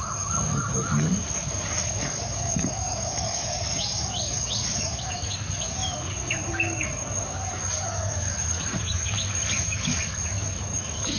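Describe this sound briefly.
Steady high-pitched insect drone, like crickets, with scattered bird chirps and calls over it and a few small clicks.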